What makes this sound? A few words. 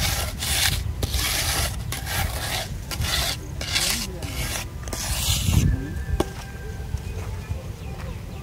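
concrete screeding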